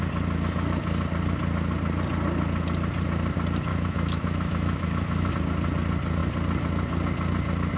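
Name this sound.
car engine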